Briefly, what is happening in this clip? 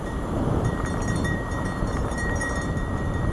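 Wind buffeting a helmet-mounted camera and the rumble of mountain-bike tyres rolling over a rough dirt trail.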